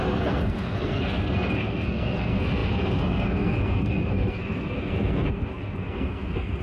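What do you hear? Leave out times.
Jet airliner passing low overhead.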